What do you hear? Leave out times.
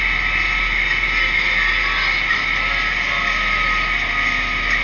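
Amphibious truck under way on water: a steady engine drone with a thin constant whine, mixed with water rushing and splashing along the hull.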